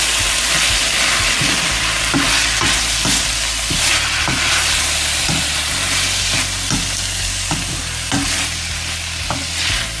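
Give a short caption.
Soy-marinated pork pieces sizzling in hot oil in a metal pan with onion, garlic and tomato, just put in to sauté. A wooden spatula stirs them, scraping and knocking on the pan again and again, while the sizzle slowly eases off.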